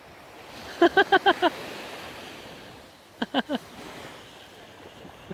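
Waves breaking and washing up on a sandy beach, a steady surf noise. A quick run of five short pitched calls cuts through about a second in, and three more about three and a half seconds in.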